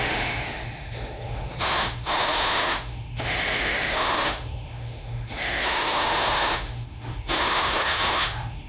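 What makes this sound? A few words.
aerosol spray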